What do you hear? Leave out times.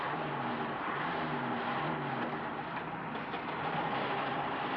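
Steady running noise of a moving vehicle heard from inside its cab while being driven.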